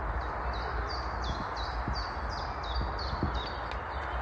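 A songbird singing a quick run of about a dozen short, high falling notes, roughly three a second, over a steady outdoor hiss, with a couple of faint clicks.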